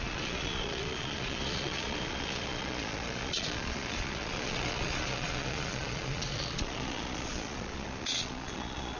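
A steel ladle clinking a few times against a large iron wok, over a steady rushing background noise.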